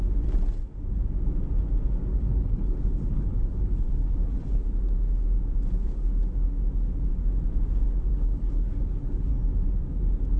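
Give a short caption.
Steady low rumble of a moving car heard from inside the cabin: tyre and engine noise at cruising speed.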